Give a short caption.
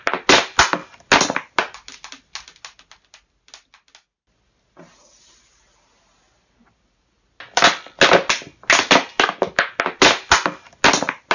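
Crumpled clear plastic bottle being twisted and crushed to imitate fireworks.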